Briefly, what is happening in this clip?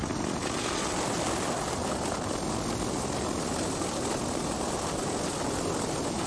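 Harley-Davidson Milwaukee-Eight 114 V-twin with an S&S 475 cam, running steadily at road speed, buried in a heavy, steady rush of wind over the microphone.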